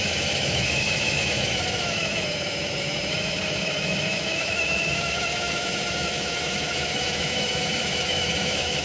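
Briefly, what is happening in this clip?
Traxxas TRX-4 RC crawler's electric motor and geared drivetrain whining as it drives, the pitch slowly rising and falling with speed, over tyre and wind noise at the onboard microphone.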